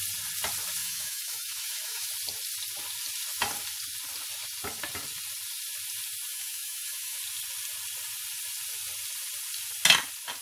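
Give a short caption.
Ground garlic sizzling in hot olive oil in a pot.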